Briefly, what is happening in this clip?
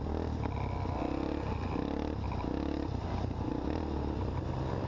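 Three-wheeled ATC's engine heard from the rider's seat, running hard under racing load with the revs rising and falling continuously.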